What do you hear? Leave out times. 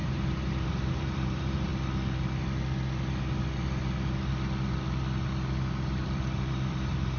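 Cessna 206 seaplane's piston engine and propeller droning steadily in cruise flight, a loud, even low hum with no change in pitch.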